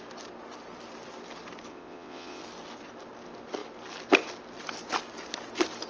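Fluffy slime being stretched and then folded and squeezed by hand. It is faint at first, then gives a run of short sticky clicks and pops from about three and a half seconds in, the loudest a little before the end.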